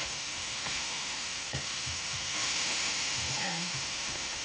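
Chopped pickled mustard greens sizzling steadily in a hot nonstick wok as a plastic spatula stirs them, with two sharp knocks of the spatula against the pan about one and two seconds in.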